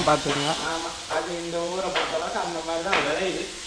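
Chopped vegetables sizzling in a hot wok as a metal spoon stirs them, with a few sharp scrapes of the spoon against the pan. A person's voice goes on over the frying.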